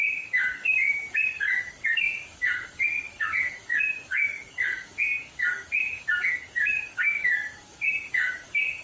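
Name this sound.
bulbul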